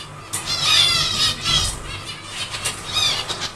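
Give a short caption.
Zebra finches calling.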